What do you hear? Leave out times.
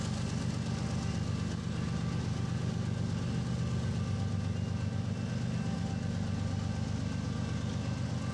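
GE diesel freight locomotive running steadily at low throttle as it creeps closer: a deep, even engine drone with faint steady whines above it.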